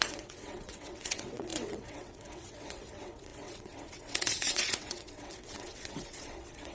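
Shiny metallic gift-wrapping paper being crinkled and torn off a box in short, separate crackles, with a louder stretch of tearing about four seconds in.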